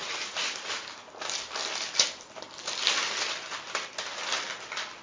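Clear plastic packaging crinkling and rustling as a boxed product is handled and pulled out of it, in uneven rustles with the sharpest crackle about two seconds in.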